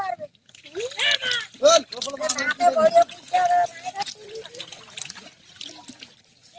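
Several people's voices calling out over the slosh and trickle of shallow muddy water as people wade and grope through it by hand. The voices drop away about halfway through, leaving quieter splashing and small sloshes.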